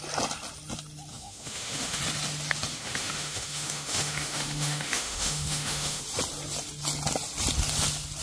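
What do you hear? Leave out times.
Tall grass rustling and short knocks as a hooked fish is hauled up the bank and lands flapping in the grass, over a low hum that cuts in and out.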